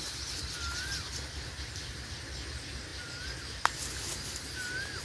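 A bird repeating a short whistled note that dips and then rises, three times about two seconds apart, over a low steady rumble. One sharp click comes about two-thirds of the way through.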